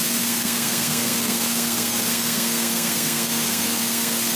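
Robin DR400 light aircraft's engine and propeller running steadily just after takeoff, heard inside the cockpit as a constant hum under a loud even hiss.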